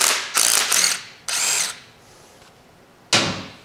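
Cordless power driver backing out the rocker-shaft bolts on a 1956 Chevrolet 235 straight-six head, in four short runs within the first two seconds. A single sharp knock comes near the end.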